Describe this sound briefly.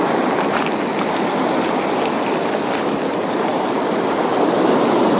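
Waves washing against the shore with wind rushing on the microphone: a steady rushing noise.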